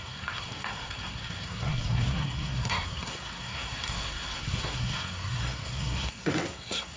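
Chopped pork and red onions sizzling in a frying pan while being stirred, the spatula scraping and clicking against the pan. About six seconds in come a few louder knocks and scrapes.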